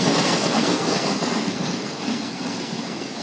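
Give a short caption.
Freight train cars rolling past, steel wheels clacking over the rail joints.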